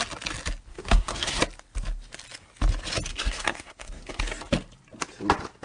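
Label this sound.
card pack wrapper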